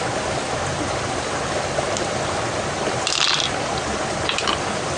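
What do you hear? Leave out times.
Steady rush of a small river's flowing water.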